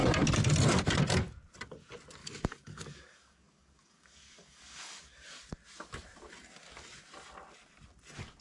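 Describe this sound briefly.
Handling noise of a bass being held and lowered into a plastic fishing kayak.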